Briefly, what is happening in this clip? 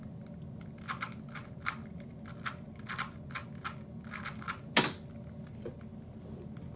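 GAN 249 v2 2x2 speed cube being turned by hand.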